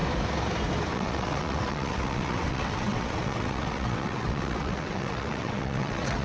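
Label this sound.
vehicle engine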